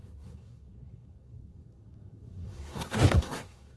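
A golf iron swung through the ball from fairway turf: a short, sharp strike and swish about three seconds in.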